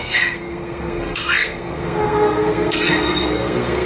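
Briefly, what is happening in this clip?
Metal utensil clinking and scraping against a tawa as toasted bread slices are lifted off it.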